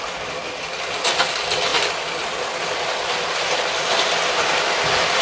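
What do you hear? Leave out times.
Lego City 60197 passenger train with sixteen wagons, pulled and pushed by two motors, rolling over plastic track: a steady rattling of wheels on rails that grows louder as the train comes closer, with a few sharp clicks.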